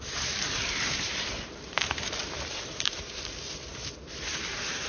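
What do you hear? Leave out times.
Hands squeezing and crumbling a heap of powdered gym chalk: a soft, steady crunch and hiss of crushing powder, broken by a few short pauses.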